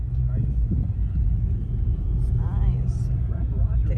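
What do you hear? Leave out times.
Car road noise heard from inside the cabin while driving.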